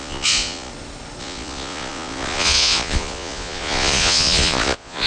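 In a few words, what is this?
bedding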